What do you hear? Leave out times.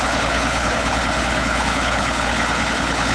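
Diesel engines of road-building machines running.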